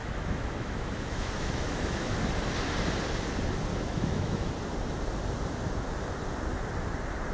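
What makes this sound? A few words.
ocean waves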